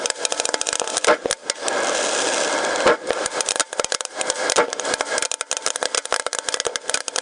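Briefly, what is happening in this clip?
Consumer fireworks firing at close range from the launch point: a continuous barrage of rapid launch pops and crackles over a steady hiss of spraying sparks.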